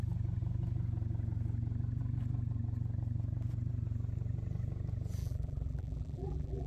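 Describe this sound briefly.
2022 Subaru WRX's turbocharged 2.4-litre flat-four engine idling steadily through its exhaust, with no revving.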